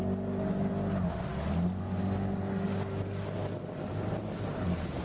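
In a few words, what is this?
outboard motor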